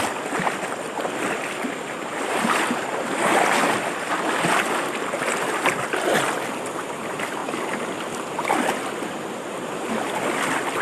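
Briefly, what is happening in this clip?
Fast-flowing rocky river rushing and splashing over stones, a steady wash of water that swells and eases.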